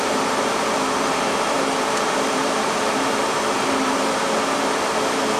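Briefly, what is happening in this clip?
1984 Niigata HN50A CNC horizontal machining center running while its axes are jogged: a steady mechanical hum made of several held tones, smooth and even.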